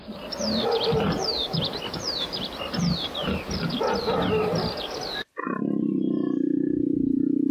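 Pigs grunting in short low grunts while small birds chirp in quick falling notes. About five and a half seconds in, this cuts to a steady low growl from a leopard.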